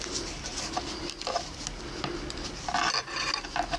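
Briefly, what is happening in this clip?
Metal knitting needles clicking lightly against each other, with yarn rasping along them, as knit stitches are worked: irregular small clicks and short rubs.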